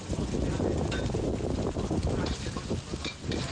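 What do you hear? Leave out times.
Food sizzling as it is stir-fried in a wok, with a metal spatula repeatedly clicking and scraping against the pan and a few short metallic rings.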